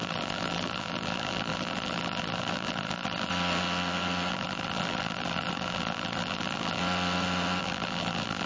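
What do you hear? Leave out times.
Igeba TF 35 thermal fogger's pulse-jet engine running with a steady, even drone during its warm-up.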